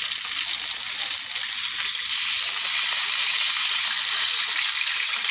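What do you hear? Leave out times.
Food sizzling in oil in a frying pan.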